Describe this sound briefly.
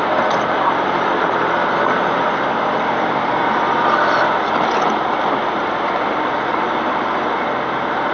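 Tractor engine running steadily while its loader bucket works the burnt debris.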